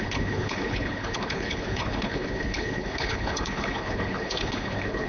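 Ratcheting wrench clicking in short, irregular strokes, about two or three clicks a second, as a 13 mm brake caliper bolt is tightened.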